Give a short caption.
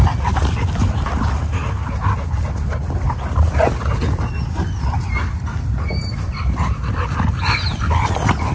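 XL American Bully dogs and puppies play-wrestling on grass: panting, scuffling and short dog noises, uneven in loudness.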